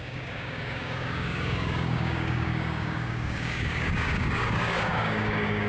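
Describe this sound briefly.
A motor vehicle passes on the road.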